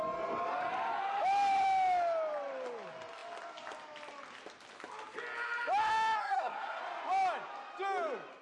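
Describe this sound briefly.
A small wrestling crowd shouting and cheering.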